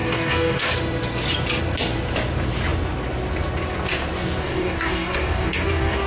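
Sharp metallic clicks and clatters, four or five of them a second or two apart, from an ambulance stretcher's frame and fittings being handled as a person is loaded onto it, over a steady low hum.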